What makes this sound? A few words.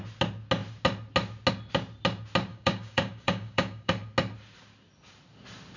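hammer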